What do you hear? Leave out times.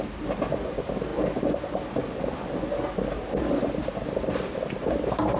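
Semolina porridge thickening in boiling milk, bubbling and popping in a pot while a wooden spoon stirs it.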